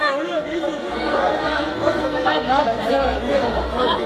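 Several people talking over one another in unintelligible party chatter.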